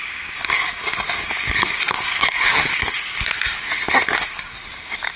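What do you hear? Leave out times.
Steady rush of wind and road noise from the back of a moving motorbike.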